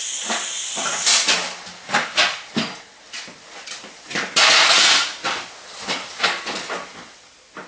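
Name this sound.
sprayer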